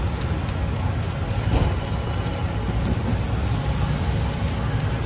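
Dosa on a hot flat griddle sizzling steadily as a masala topping is spread over it with a steel spatula, the spatula lightly scraping and tapping the surface, over a steady low rumble.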